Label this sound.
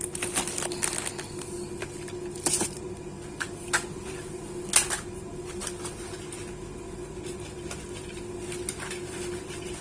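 plastic bag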